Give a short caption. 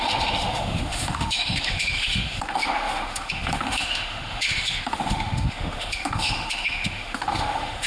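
Tennis rally on a hard court.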